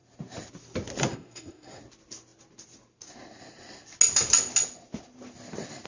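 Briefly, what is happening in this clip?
Handling noise from a handheld camera being moved about: scattered light knocks and rustling.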